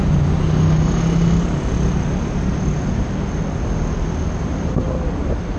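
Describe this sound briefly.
Steady city road traffic and low rumble on a helmet-mounted action camera as the bicycle rides through town.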